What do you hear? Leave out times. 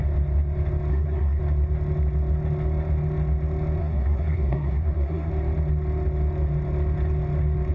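Side-by-side UTV's engine running steadily as it drives along a dirt trail, heard from inside the open cab as a loud, even, deep drone.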